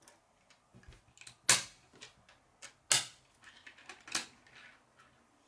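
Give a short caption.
Plastic K'nex pieces clicking as they are snapped together and handled on a wooden table: irregular sharp clicks.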